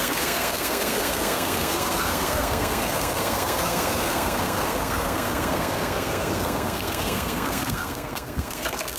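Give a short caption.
Muddy irrigation water rushing steadily out through a breach in a lined watercourse and spreading across a flooded field. The rush turns uneven.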